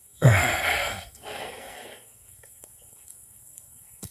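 A man's loud, strained breathy grunt about half a second in, falling in pitch, then a softer heavy breath a second later: effort while pulling hard on a large eel hooked in its burrow.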